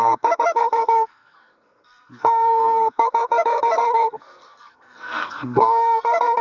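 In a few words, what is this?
goose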